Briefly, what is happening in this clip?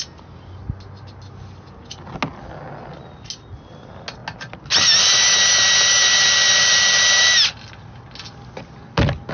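DeWalt cordless drill/driver backing out bolts.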